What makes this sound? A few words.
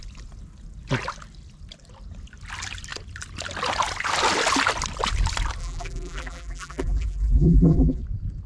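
water splashing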